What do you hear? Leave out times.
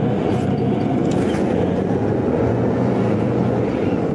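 Tank diesel engine running steadily on a test run after repair.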